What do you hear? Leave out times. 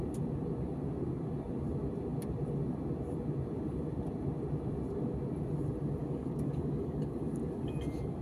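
Steady cabin noise of an airliner in flight: an even, loud low rumble of engines and rushing air, with a few faint ticks.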